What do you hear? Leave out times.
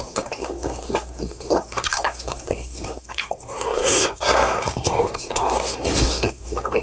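Close-miked biting and chewing of crispy bone-in fried chicken coated in thick, sticky hot sauce: irregular crunches as the coating breaks, with wet smacking and chewing between bites.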